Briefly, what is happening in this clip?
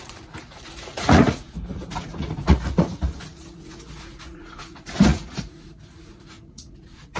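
Bags, boxes and other household things being handled and moved around while tidying: irregular knocks and bumps with bursts of rustling.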